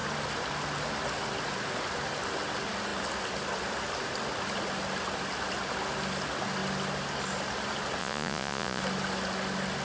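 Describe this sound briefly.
Creek water running steadily over rocks, an even rushing hiss.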